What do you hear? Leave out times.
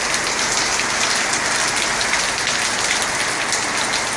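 Steady rain falling, with single drops ticking sharply now and then.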